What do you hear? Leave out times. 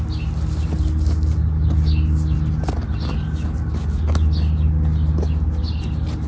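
Small birds chirping over and over above a steady low hum, with scattered soft crackles as dry sphagnum moss is pressed into a felt pocket by hand.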